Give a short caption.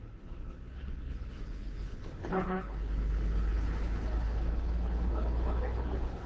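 Diesel being pumped into a truck's fuel tank at a roadside pump.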